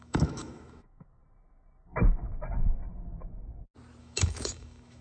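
Flint striker scraped at the tip of an oxy-acetylene rosebud torch, and the acetylene catching with a loud rushing burst of flame that lasts about a second and a half. Another sharp striker-like scrape comes near the end.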